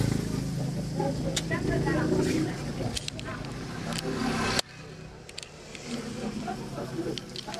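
Indistinct background voices over a low, steady engine hum, such as a passing vehicle. The sound cuts off abruptly about four and a half seconds in, leaving quieter room noise with faint voices.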